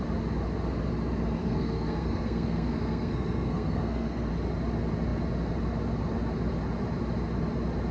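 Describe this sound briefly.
Cabin noise of an Airbus A320-216 climbing after takeoff, heard from a window seat over the wing. Its CFM56-5B turbofan engines and the rushing airflow make a loud, steady drone with a low hum and a few held tones.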